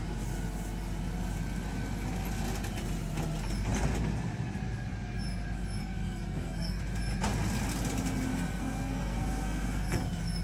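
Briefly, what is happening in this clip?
Peterbilt 320 refuse truck's engine running as the truck moves off, with a few short hisses.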